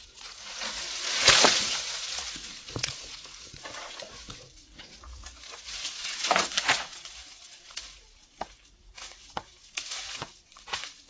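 Dry leaves and brush rustling and crackling, with many small twig snaps, as people push through undergrowth. There are two louder rushes of rustling, about one and a half seconds in and again about six and a half seconds in.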